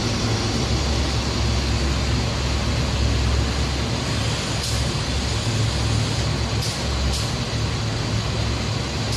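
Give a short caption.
Glass-processing machinery running: a steady low hum under a constant hiss, from the robot's vacuum gripper, roller conveyors and CNC glass machines working together.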